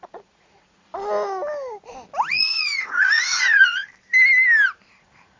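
Infant girl babbling and squealing as she tries out her voice: a few short low coos, then two long, very high squeals that swoop up and down, the second falling away at its end.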